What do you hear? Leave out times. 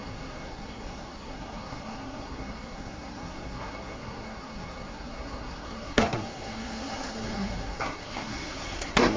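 Metal clinks and knocks as raw pork belly is pushed onto a long steel roasting spit over a stainless-steel sink, about seven of them spread out.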